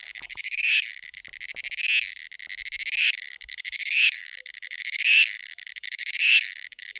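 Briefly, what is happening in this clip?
Cicada calling.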